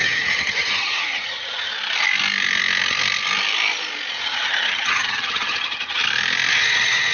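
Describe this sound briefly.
Bosch GSH 11E electric demolition hammer running, first hammering without a break into masonry and concrete.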